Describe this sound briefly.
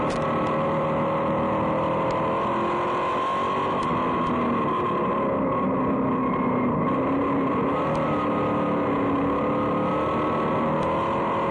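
Vintage dirt-track race car's engine heard from inside the cockpit at racing speed, loud and steady, its pitch dipping and rising a few times as the throttle is lifted and reapplied around the track.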